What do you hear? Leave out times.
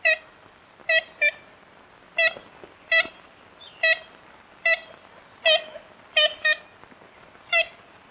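Ivory-billed woodpecker calling.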